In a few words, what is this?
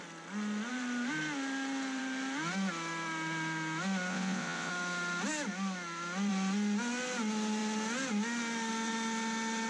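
RC jet boat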